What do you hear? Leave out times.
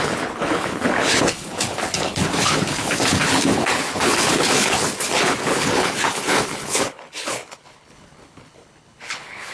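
Crinkly plastic shell of a giant prop cockroach rustling and crackling as a dog bites, tugs and wrestles it on a hardwood floor.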